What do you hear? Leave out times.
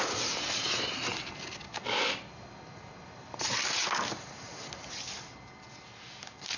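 Paper rustling and crinkling as the pages of a cardboard-covered notebook are handled and leafed through, in several separate bursts.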